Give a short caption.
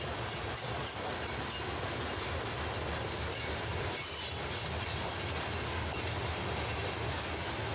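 Norfolk Southern freight train's tank cars rolling past, steel wheels rumbling and clicking over the rails.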